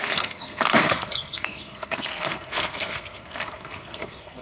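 Small birds chirping in short calls, over brief rustles and crackles in dry undergrowth, the loudest about a second in.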